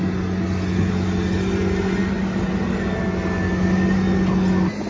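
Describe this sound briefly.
Diesel engines of a combine and a tractor running steadily during soybean unloading, a deep even hum.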